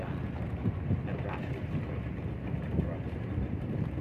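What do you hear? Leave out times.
Speedboat underway on open water: steady engine and water rush with wind on the microphone.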